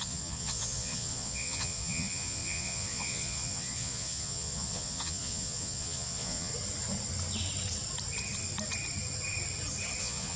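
Forest insects droning steadily at a high pitch, with a lower pulsing chirp that comes in twice and a few sharp clicks.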